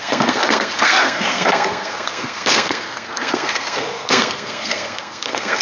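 Hard plastic tackle box being handled on gravelly ground: scraping and rustling, then sharp snaps of its latches flipping open, once about two and a half seconds in and again about a second and a half later, and a few more clicks near the end as the lid is lifted.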